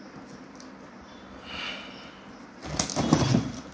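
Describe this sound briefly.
Scissors cutting packing tape along the seam of a cardboard box, with cardboard flaps scraping and rustling. Now and then a sharp snip or knock stands out.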